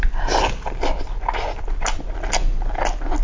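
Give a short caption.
Close-miked chewing and biting of braised beef on the bone: wet chewing with a dense run of sharp crunches and clicks as meat and gristle are torn off and bitten.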